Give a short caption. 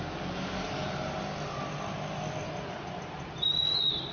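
Steady hum of distant city traffic, with short high-pitched chirps of small birds scattered over it.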